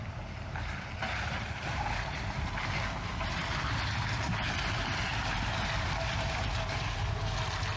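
Toyota Land Cruiser's engine running low and slow as the truck creeps down a muddy, rocky slope, getting gradually louder as it comes closer. Its tyres crunch over stones and mud.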